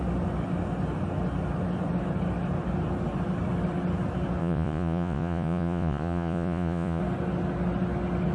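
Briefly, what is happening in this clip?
A JR 415-series electric train standing with its onboard electrical equipment running: a steady low hum with fainter steady higher tones over a constant noise.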